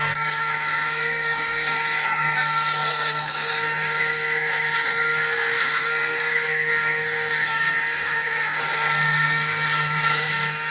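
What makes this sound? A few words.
lint remover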